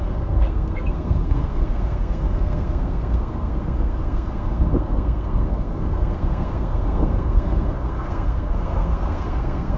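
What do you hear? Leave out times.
Car driving along a paved road, heard from inside the cabin: a steady low rumble of engine and tyre noise.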